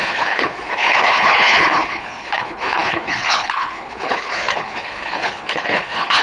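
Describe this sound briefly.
Hockey skate blades scraping and carving across outdoor ice in repeated strokes.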